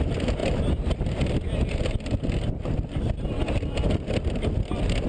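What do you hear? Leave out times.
Wind buffeting a helmet-mounted camera's microphone over a Honda GoldWing GL1500 motorcycle running along a gravel track, with the rumble of the tyres on loose stones.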